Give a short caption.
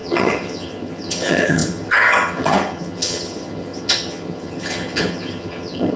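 African grey parrot making a series of short, sharp clicking sounds, about a dozen, irregularly spaced.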